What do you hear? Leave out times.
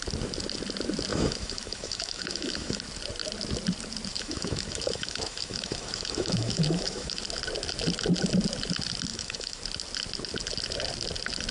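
Underwater sound.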